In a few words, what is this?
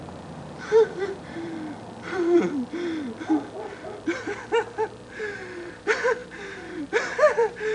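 laughter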